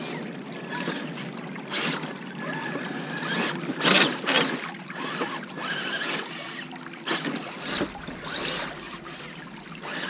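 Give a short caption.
Water running over stones in a shallow creek, with irregular splashes and knocks as a Traxxas TRX-4 radio-controlled crawler truck drives through the water and over rocks.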